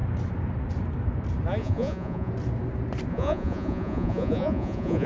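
A steady low rumble throughout, with a few short voice sounds between about one and a half and five seconds in.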